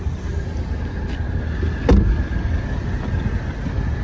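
A car's rear passenger door shut once, a single solid thud about two seconds in, over a steady low background noise.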